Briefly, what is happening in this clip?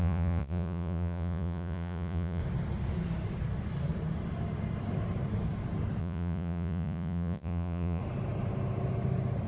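Steady low rumble of a moving vehicle heard from inside the passenger cabin, with engine hum that shifts in pitch as it changes speed.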